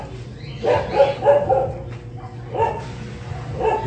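A dog barking repeatedly in short bouts, with a quick run of barks about a second in and single barks near three and four seconds.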